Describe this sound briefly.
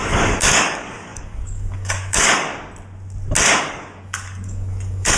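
AR-15-style rifle firing slow, deliberate single shots.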